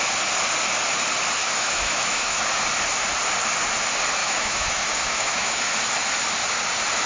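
Tall waterfall pouring into a rock pool: a steady rushing of falling water that does not change.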